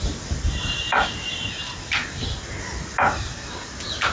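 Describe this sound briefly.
Wooden rolling pin rolling a paratha out on a wooden chakla board.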